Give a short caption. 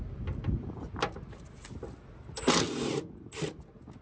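An engine running steadily with a low hum, broken by a dozen or so short, sharp knocks and clatters, some in quick pairs.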